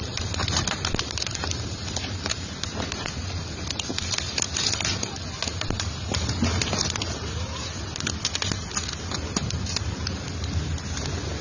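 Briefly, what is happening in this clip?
Dry twigs and branches crackling with sharp irregular pops as they catch fire in a clay tandoor, with rustling and snapping as more sticks are pushed in.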